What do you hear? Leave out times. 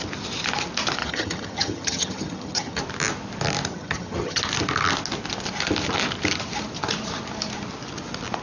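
A sheet of paper being folded and creased by hand: irregular crinkling and rustling, with many short sharp crackles as the folds are pressed down.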